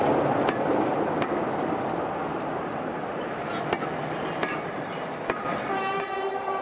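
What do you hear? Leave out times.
A Sulzer Type 2 diesel locomotive approaches and passes hauling coaches. The engine and the rumble grow louder to a peak as the coaches go by, with wheels clicking over the rail joints.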